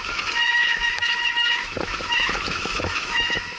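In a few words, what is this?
bike brakes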